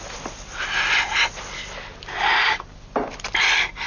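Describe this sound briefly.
Small clicks and knocks of tools and objects being handled at a workbench, with rubbing and breathy noises between them.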